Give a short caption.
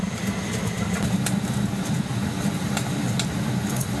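Canister gas stove burner running under a pot with a low, steady roar.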